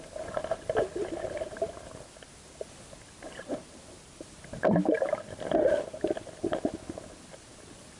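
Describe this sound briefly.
Muffled underwater gurgling and bubbling picked up by a submerged camera, coming in irregular spells.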